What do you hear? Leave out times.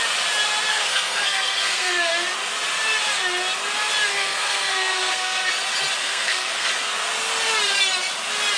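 Corded die grinder with a flame-shaped carving burr running steadily and grinding into wood, a high motor whine over a rough rasping noise.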